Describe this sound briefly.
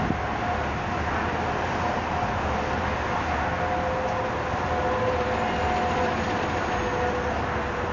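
Heavy trucks, including a flatbed tow truck, driving past with a steady engine rumble, with long steady tones over it that come and go and change pitch.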